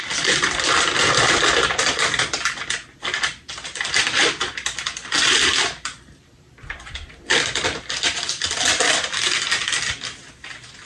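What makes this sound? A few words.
plastic packaging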